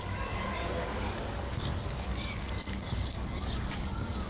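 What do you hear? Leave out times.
Outdoor street ambience.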